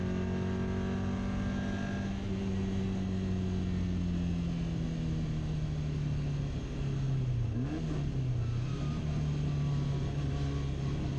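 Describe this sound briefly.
Race-prepared Lotus Twin Cam four-cylinder engine of a Tornado Fiat 600, heard from inside the cabin on track.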